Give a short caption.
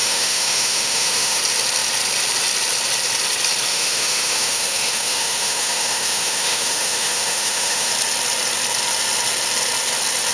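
1968 Kenmore 900 series washing machine running: a steady mechanical sound of its motor and transmission.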